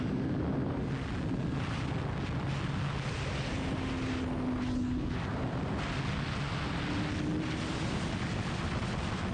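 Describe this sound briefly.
Suzuki GSX-R1000 K7's inline-four engine at speed, with heavy wind rushing over the microphone.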